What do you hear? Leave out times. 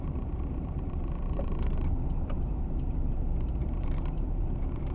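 Steady low rumble of a vehicle driving on the road.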